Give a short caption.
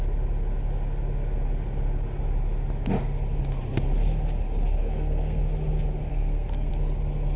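Bus diesel engine running in slow traffic: a steady low drone that holds level throughout, with a few faint clicks.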